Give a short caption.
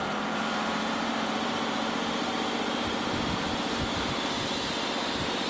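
Heavy lorry's diesel engine running with a steady note as the tractor unit tows an aircraft fuselage on a low trailer across grass.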